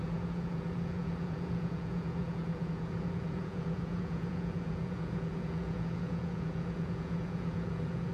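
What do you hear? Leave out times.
Jet airliner cabin noise in flight: the wing-mounted turbofan engines and airflow give a steady drone with a constant low hum, heard from a window seat over the wing.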